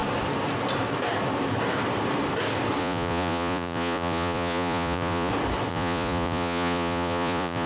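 Metal tongs clicking and tapping on a griddle top under a foil tent: a few scattered sharp ticks, one louder click about a second in, over a steady faint hiss.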